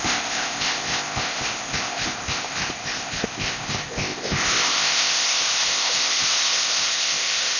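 Steam locomotive Duchess of Sutherland, an LMS Princess Coronation class Pacific, standing and hissing steam. First comes a quick, regular pulsing hiss; then, a little past halfway, a sudden loud, steady rush of steam sets in and keeps going.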